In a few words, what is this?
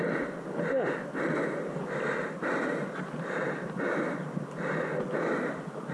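breathing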